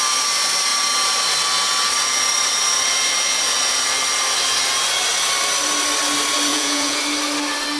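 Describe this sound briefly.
Electric-motor-driven chain sawmill cutting lengthwise through a log, a loud, steady run with a high-pitched whine. The chain's cutting tips are badly ground, so it makes dust instead of chips.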